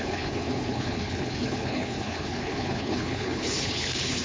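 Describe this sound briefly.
Pieces of hairtail frying in hot oil in a wok.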